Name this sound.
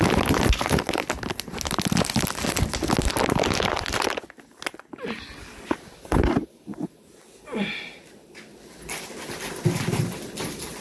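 plastic bag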